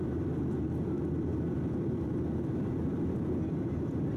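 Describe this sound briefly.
Steady cabin noise of a Boeing 737-700 in its climb, engines and airflow heard from inside the cabin.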